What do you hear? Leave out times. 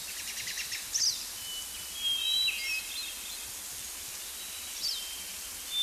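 Nature ambience.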